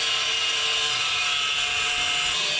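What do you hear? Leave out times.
Angle grinder with a cutoff wheel and no guard cutting through steel angle iron from an old bed frame.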